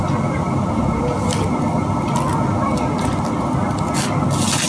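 Hands working crumbly steamed rice-flour dough in a steel bowl: scattered short scrapes and crackles of fingers through the dough and against the metal, the longest one near the end, over a steady low hum.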